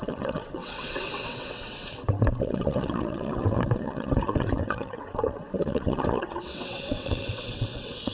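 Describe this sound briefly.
Scuba diver breathing through an open-circuit regulator underwater.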